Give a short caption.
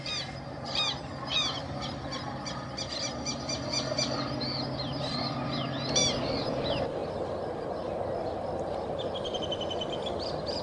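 Birds calling and chirping throughout.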